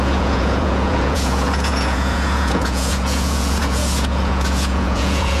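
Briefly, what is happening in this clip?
Frick circle sawmill running.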